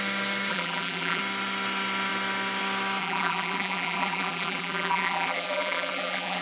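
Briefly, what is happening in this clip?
Radio-controlled gas helicopter's Zenoah 23cc two-stroke petrol engine and rotors running steadily in flight, a constant buzzing drone.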